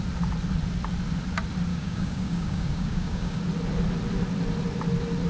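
Steady aircraft engine drone heard inside the cabin, a low hum with a few faint ticks.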